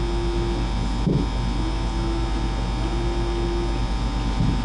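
Steady electrical hum with a higher tone that comes and goes. Two short, dull knocks, about a second in and near the end, come from small wooden kit pieces being handled and pressed together on the table.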